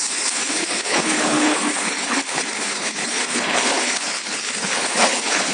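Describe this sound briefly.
Electric arc welding on steel plate: the arc crackles and sputters steadily, with a few sharp knocks among it.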